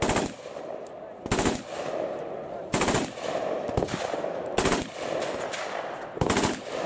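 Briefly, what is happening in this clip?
Colt M16A1 rifle firing 5.56 mm on full auto in short bursts of a few rounds each.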